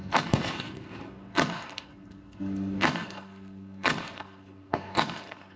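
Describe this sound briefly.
Beretta 21A .22 LR pistol firing single shots, about two dozen sharp cracks.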